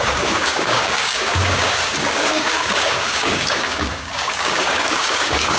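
Irregular water splashing and sloshing from two people swimming hard across a pool.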